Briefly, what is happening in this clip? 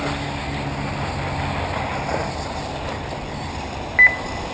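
Steady outdoor noise of 1/8-scale electric RC buggies running on a dirt track, with no clear single event.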